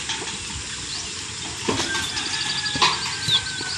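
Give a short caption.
Small birds chirping over rice-field ambience, with fowl calls mixed in and scattered knocks and rustles.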